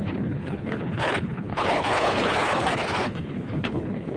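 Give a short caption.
Wind buffeting the microphone and road noise from a moving vehicle: a loud, steady rumbling hiss that turns brighter and harsher for a few stretches.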